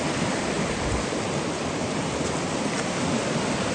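Steady rushing of a fast-flowing, flood-swollen river running over gravel and debris.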